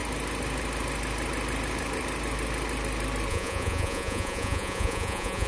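Mitsubishi 4G15 GDI inline-four engine idling steadily after a full rebuild.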